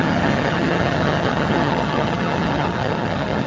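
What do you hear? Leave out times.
Caterpillar 950F wheel loader's diesel engine running steadily as the loader drives and works the dirt.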